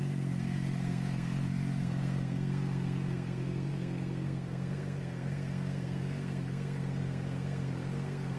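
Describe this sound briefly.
2006 Suzuki GSX-R600's inline four-cylinder engine idling steadily, with no revving.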